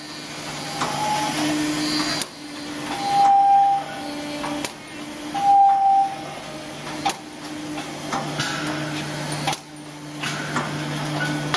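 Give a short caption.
High-speed welded wire mesh machine running, welding 1.5–3 mm wire into mesh and winding it onto a roll: a steady electrical hum under a repeated clacking of the welding stroke.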